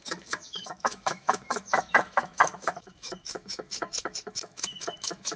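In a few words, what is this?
fish scaling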